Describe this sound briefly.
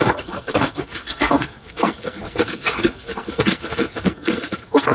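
Irregular clicks, taps and knocks of hand work on a window-screen frame at a worktable.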